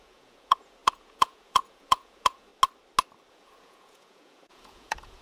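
Knife chopping through a peeled root on a wooden chopping board: eight sharp, even chops about three a second, then one lighter knock near the end.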